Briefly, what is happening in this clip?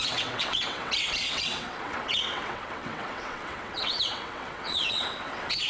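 Javan myna calling.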